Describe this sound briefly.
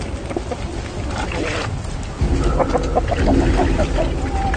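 Chickens clucking in short runs of repeated calls, with scattered light knocks of feed pans being set down among kunekune piglets.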